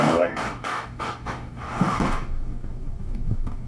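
Hands handling plastic puzzle tiles and strings on a desk: a rustle for the first two seconds or so, then a few light clicks and taps.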